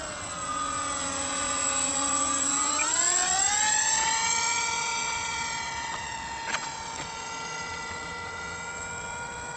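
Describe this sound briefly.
Brushless electric motor and 7 x 4.5 pusher propeller of a 3D-printed RC ICON A5 whining as the plane flies overhead.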